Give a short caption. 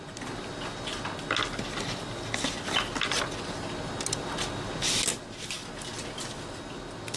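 Clear plastic drawing templates being handled and set down on paper.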